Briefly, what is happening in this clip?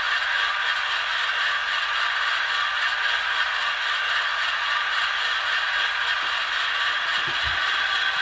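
ESU LokSound V5 Micro decoder sound of a GE Dash 8-40BW diesel, played through a tiny sugar-cube speaker in an N scale locomotive: the engine running steadily with a thin, rattly tone.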